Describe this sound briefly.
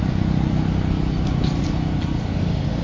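A motor running steadily at a low pitch.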